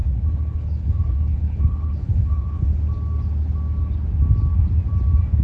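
A reversing alarm beeping steadily, a single high tone repeating about one and a half times a second, over a loud low continuous rumble.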